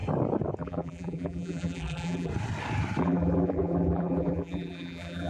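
Wind buffeting a phone's microphone over the running engine of a two-wheeler riding along an open road. The sound is loudest about halfway through and eases near the end.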